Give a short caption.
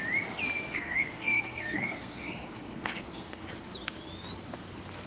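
Birdsong and insects.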